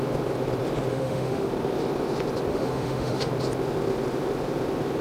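A steady low mechanical hum of room noise, with a few faint, brief rustles.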